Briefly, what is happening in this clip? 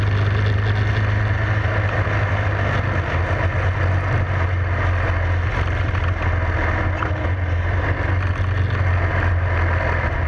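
Motorcycle engine running steadily at cruising speed, heard from the bike itself, with wind rushing over the microphone.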